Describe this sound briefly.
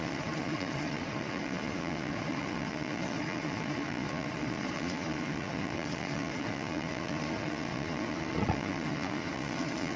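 Kitchen range hood exhaust fan running with a steady hum, with a few short knocks of utensils or cookware.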